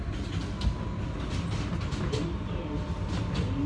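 Kawasaki R160B subway car running on elevated track, heard from inside the car: a steady low rumble with wheels clicking over rail joints. Faint brief squeals come in the second half as the train pulls into the station.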